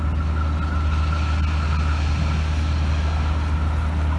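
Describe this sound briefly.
Steady low outdoor rumble.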